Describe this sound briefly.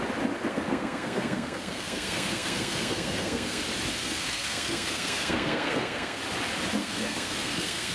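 Heavy rain pouring down in a storm: a loud, steady, dense hiss.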